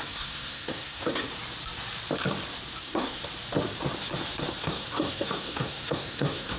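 Chef's knife chopping green onions on a wooden board: a few scattered knocks at first, settling into about three chops a second from about three and a half seconds in.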